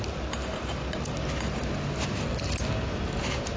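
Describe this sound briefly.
Black rubber paint coating being picked and peeled by hand off a steel spoon: scattered small clicks and scratches of fingernail on the coating and metal.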